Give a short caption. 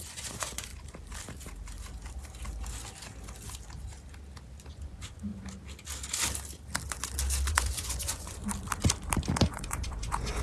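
Netherland dwarf rabbit chewing hay close to the microphone.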